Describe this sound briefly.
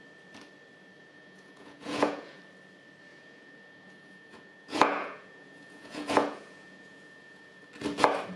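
Stainless-steel kitchen knife slicing a carrot into thin strips on a wooden cutting board, each cut ending in a knock of the blade on the board.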